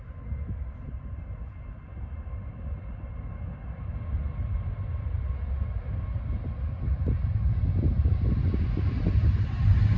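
Airbus A350's Rolls-Royce Trent XWB turbofans at takeoff thrust during the takeoff roll: a deep steady rumble with a faint steady whine, growing louder and brighter as the aircraft approaches, most sharply near the end.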